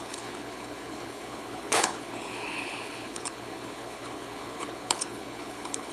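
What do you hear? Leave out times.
Small metal tools clicking and scraping against a padlock while prying at its stubborn retaining clip.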